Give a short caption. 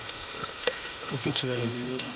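Food sizzling in a cooking pot while a metal spoon stirs it, clinking sharply against the pot a few times.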